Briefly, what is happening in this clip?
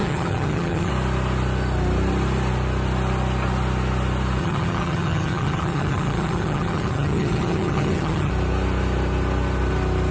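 Kato 107 HT tracked carrier's engine running steadily. Its note shifts several times while the high-tip skip is lowered and the machine starts to move.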